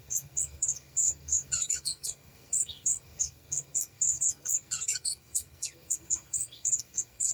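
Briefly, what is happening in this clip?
Birds giving many short, high chirps at an irregular pace, some calls sliding steeply down in pitch.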